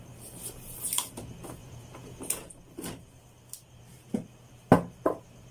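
Hands finishing a wire splice with black electrical tape, then handling noise: scattered small clicks and knocks, the two loudest close together about four and a half seconds in, over a faint steady low hum.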